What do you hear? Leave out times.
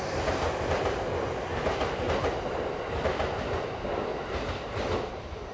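Electric commuter train running through a railway level crossing: a loud, steady rumble with wheels clacking over the rail joints.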